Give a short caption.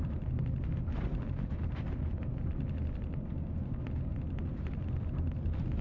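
Steady low rumble of road and wind noise from a vehicle travelling at speed along a concrete highway.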